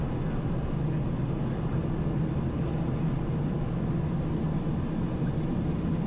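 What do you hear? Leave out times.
Twin Pratt & Whitney PT6A turboprop engines of a Beechcraft King Air 250 running steadily, heard inside the cockpit as a loud, even low hum with rushing noise above it, during the landing rollout.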